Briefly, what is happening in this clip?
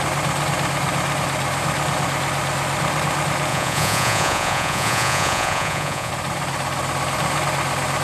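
Carbureted built crate 350 V8 running at a fast idle, blipped up in short revs a few times, with a rattling/knocking noise under it.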